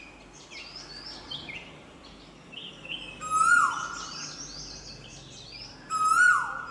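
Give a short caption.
Male Asian koel calling.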